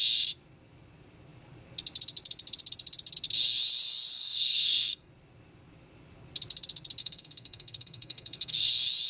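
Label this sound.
cicada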